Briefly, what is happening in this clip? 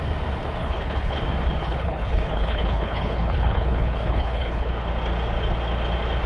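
Diesel engine of a 1984 Peterbilt 362 cabover running steadily as the tractor backs slowly under a detached-gooseneck lowboy trailer, with a thin steady high whine over the rumble.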